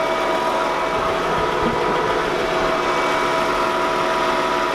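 Mercedes-Benz W210 E-Class engine idling steadily with the hood open, with a few steady whining tones over the running.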